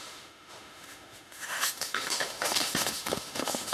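Paper leaflet from a Kinder Surprise egg rustling and crinkling as it is handled. A quick, irregular run of sharp crackles starts about one and a half seconds in.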